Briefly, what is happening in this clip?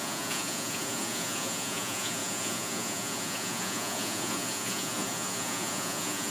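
Tap water running steadily from a hose onto a raw fish fillet and a plastic cutting board as the fillet is rinsed by hand.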